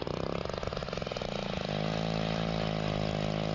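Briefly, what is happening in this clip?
Power ice auger drilling through lake ice. Its motor note sags as the blades bite in.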